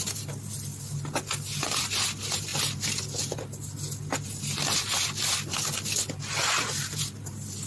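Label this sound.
baking soda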